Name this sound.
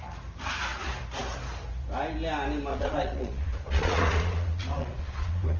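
trowel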